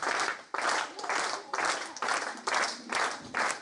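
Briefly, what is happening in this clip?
Theatre audience applauding.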